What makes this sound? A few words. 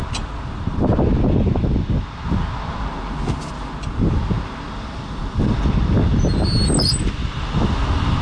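vehicle engine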